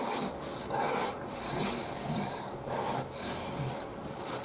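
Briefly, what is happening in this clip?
Mouth sounds of a man eating a beef-and-rice bowl with chopsticks: noisy slurps as mouthfuls go in, with chewing and nose breathing between.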